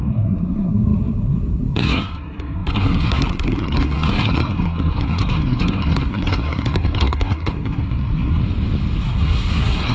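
Implosion of a high-rise hotel tower by explosive demolition. After a low steady rumble, a sharp blast comes about two seconds in, then a rapid string of detonation cracks over the deep rumble of the tower collapsing.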